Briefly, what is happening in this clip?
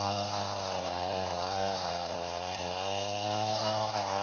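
Backpack brush cutter's small petrol engine running hard, its pitch rising and falling over and over as the throttle is worked while cutting grass and weeds.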